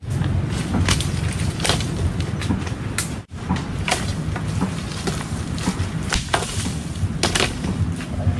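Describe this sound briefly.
Dry dead branches and twigs being snapped, thrown onto a pile and handled, giving sharp irregular cracks and clatters over a steady low outdoor rumble.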